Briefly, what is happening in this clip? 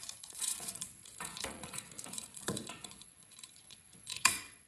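Irregular scraping with sharp metal clicks at the exposed winding of an AC condenser fan motor, as the wire is checked to see whether it is solid copper or copper-coated aluminium.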